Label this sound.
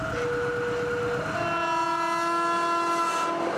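train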